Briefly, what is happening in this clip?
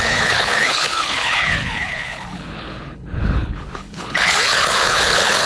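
Cordless electric mini chainsaw cutting into a longan tree trunk, its motor whine wavering in pitch as the chain works through the wood.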